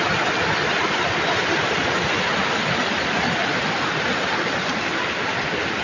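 Waterfall pouring over rocks into a pool: a steady rush of falling water.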